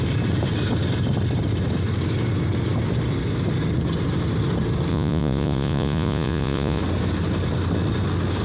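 Motorcycle engine running steadily under way, a constant low drone with road noise.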